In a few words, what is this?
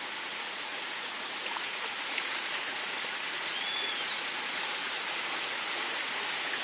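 stream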